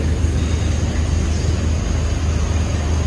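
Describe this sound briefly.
Steady low outdoor rumble with a motor vehicle passing.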